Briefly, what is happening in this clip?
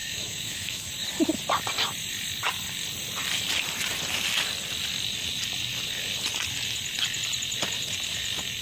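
Night chorus of insects and frogs: steady, high-pitched insect trilling with scattered sharp clicks.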